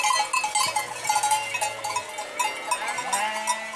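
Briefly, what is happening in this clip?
Many sheep bells ringing and clinking as a large flock of sheep moves, with sheep bleating now and then.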